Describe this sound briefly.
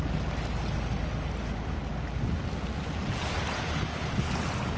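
Wind on the microphone and small waves washing onto a shingle beach, over a low, steady engine hum from the passing freighter and pilot boat.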